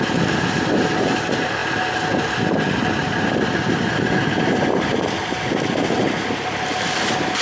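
Kubota DC-35 combine harvester's diesel engine running steadily, with scattered rustles and knocks of full rice sacks being handled. Near the end, a loud short thump as a sack is dropped into a pickup truck bed.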